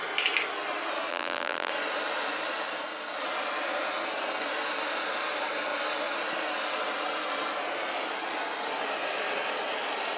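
Handheld gas torch burning with a steady hissing rush as it heats the small end of a connecting rod. There are a few sharp clicks near the start, and the level dips briefly about two and a half seconds in.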